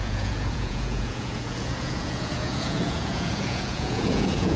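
Traffic on a wet city street: car tyres hiss on the wet asphalt as vehicles drive past. One passes close and gets louder about four seconds in.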